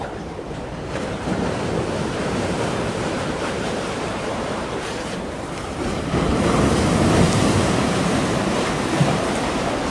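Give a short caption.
Steady rushing wind and sea noise, with wind buffeting the microphone.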